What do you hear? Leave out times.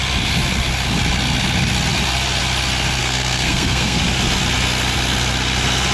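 Farm tractor's diesel engine running steadily while it pulls a tined cultivator through tilled soil, with a steady hiss over the engine note.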